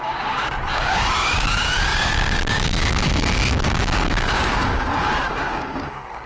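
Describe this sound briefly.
Electric drive of a 1/7 Arrma Limitless RC speed-run car, motor mounted mid-chassis, heard from a camera on the car: a whine that rises and falls in pitch as it accelerates and slows, over a steady rush of tyre and wind noise.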